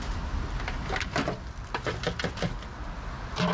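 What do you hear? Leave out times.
Rummaging in black plastic rubbish bags: plastic rustling, with empty aluminium cans and bottles clinking and clattering against each other as they are sorted into a bin of cans, in a busy run of sharp knocks.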